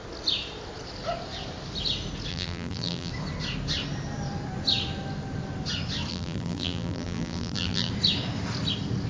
Avinguda de la constitució, Bolulla, Alicante, Espagne - Bolulla - Espagne - clocher 8h matin
Bolulla - Province d'Alicante - Espagne
Clocher - 8h (8 coups - 2 fois) + Angélus
Prise de sons :JF CAVRO
ZOOM F3 + AKG 451B
Comunitat Valenciana, España, 15 July 2022, 08:00